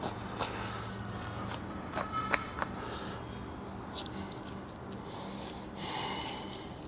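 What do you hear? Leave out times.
Knife slicing and skin peeling away from the muscle of a hanging whitetail deer as it is skinned: faint, scattered small clicks and snips.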